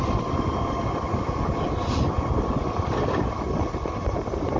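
Vehicle travelling along a road, heard from on board: a steady low rumble with irregular wind buffeting on the microphone.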